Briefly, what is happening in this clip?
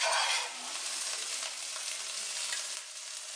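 Metal spatula scraping and scooping fried vegetable filling from a wok, with a steady sizzle from the hot pan underneath.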